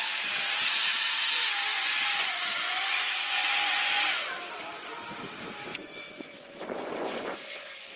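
Electric ducted fans of a large scale trijet airliner model running on the ground: a loud rushing hiss with a steady, slightly wavering whine. About four seconds in it cuts to a fainter ducted-fan jet in flight, a steady whine with a short rush of noise near eight seconds.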